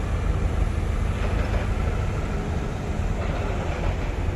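Steady low rumble of a diesel engine running, from the mobile hydra crane working at the girder.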